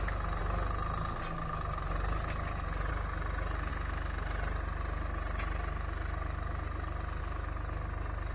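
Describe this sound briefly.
Swaraj 744 FE tractor's three-cylinder diesel engine running steadily under load while pulling a nine-tine cultivator through the soil.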